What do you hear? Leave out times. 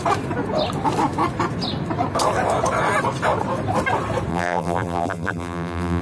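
A flock of chickens, hens and roosters, clucking and calling over one another in short repeated calls.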